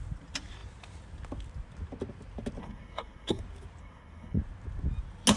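Scattered clicks and knocks of an electric-vehicle charging terminal's side door and cable socket being handled, the sharpest about five and a half seconds in, with a louder low rumble near the end.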